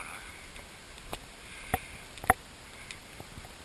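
A few faint, sharp taps and knocks, some about half a second apart, over a quiet background, muffled by a waterproof camera housing.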